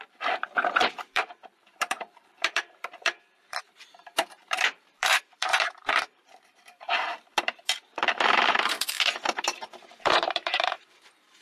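Steel mini-bike swingarm and coil-spring rear shock clanking as they are worked loose and set down: a run of sharp metal clinks and knocks, a longer scraping rattle about eight and a half seconds in, and a heavy clank soon after.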